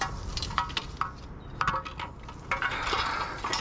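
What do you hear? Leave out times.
Rusty steel rods, rebar pulled from a river, clinking and scraping against each other as they are gathered up by hand.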